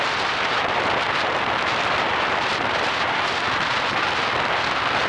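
Steady, loud wind rush buffeting the microphone of a camera riding on a moving motorcycle at road speed.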